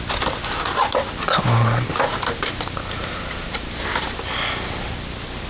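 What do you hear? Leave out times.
Crinkling plastic blister packaging being handled, with irregular sharp clicks and crackles as fingers work at it to pull out a tiny USB receiver.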